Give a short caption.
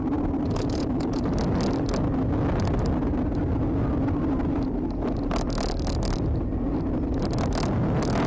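Wind buffeting the microphone and road noise while riding a Daymak 72-volt electric scooter, over a steady low hum, with scattered knocks from bumps.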